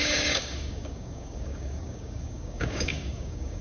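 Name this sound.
cordless drill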